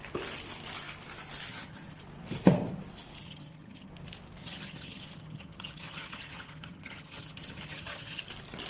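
Plastic packaging bags crinkling and rustling softly as they are handled and unwrapped, with one sharp knock about two and a half seconds in.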